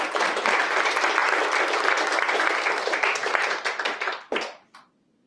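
An audience applauding, dying away about four and a half seconds in with a few last separate claps.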